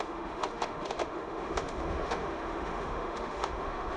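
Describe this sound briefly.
Kaabo Wolf Warrior electric scooter's 60 V hub motors, driven by a Flipsky FT85BD controller, whining under way. Through the first part there are scattered clicks and rattles.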